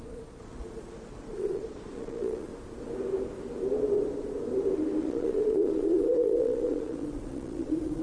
Siilotie, Oulu, Finland - Pigeons inside a defunct workshop
Pigeons calling and flying inside a defunct workshop. You can also hear cars driving by and people speaking outside the workshop. Recorded with Zoom H5 with default X/Y capsule, noise removed in post.